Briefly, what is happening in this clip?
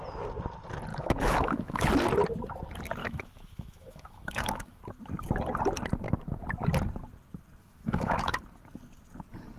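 A boat's engine idling as a steady low rumble, with water lapping.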